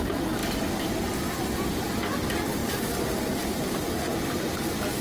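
Long metal spatula scraping and clacking against a wok as fried rice is stirred and tossed, with the rice sizzling over a steady low rumble.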